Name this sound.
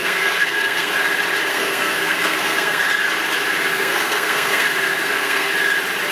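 milling machine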